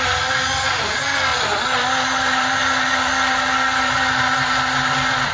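TOTO Fruit portable rechargeable mini blender's motor running, spinning its blades through fruit pieces and liquid, a steady high hum. Its pitch dips briefly about a second in, and it cuts off suddenly near the end.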